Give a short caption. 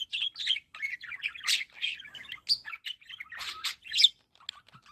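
Budgerigar warbling: a fast, continuous chatter of high chirps, clicks and squeaks, broken by short pauses.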